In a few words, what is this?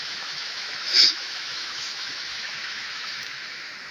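river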